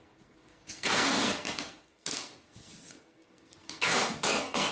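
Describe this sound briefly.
Clear packing tape pulled off the roll in about ten short, screeching rips with pauses between, as tape is wound around a plastic-wrapped box.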